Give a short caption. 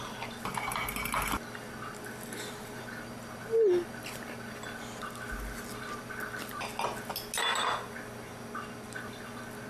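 Fork and knife clinking and scraping against a plate while eating.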